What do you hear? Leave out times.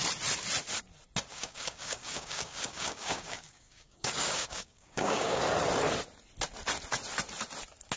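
A hand float scraping over freshly laid gravel concrete in quick, repeated strokes, in runs broken by short pauses. This is the concrete being smoothed flat.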